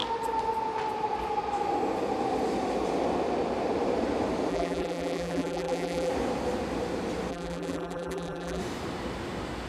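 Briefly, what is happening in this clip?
A SkyTrain pulling into an underground station.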